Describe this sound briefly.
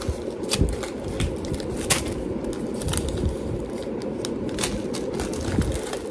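Small plastic bags of beads crinkling and metal findings clicking as they are handled and sorted: a run of irregular sharp taps and rustles over a steady low background hum.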